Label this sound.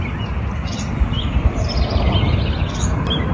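birds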